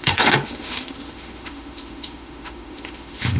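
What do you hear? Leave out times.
Kitchen handling sounds as a sweet potato is peeled and an avocado is cut in half on a wooden cutting board.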